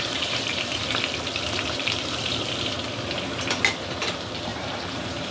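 Turmeric-coated black pomfret frying in shallow oil at medium-high heat: a steady sizzle with scattered sharp pops and crackles, easing off slightly toward the end.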